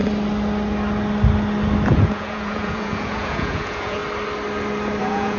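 A steady mechanical hum over outdoor background noise, with a couple of low thumps around one and a half seconds in.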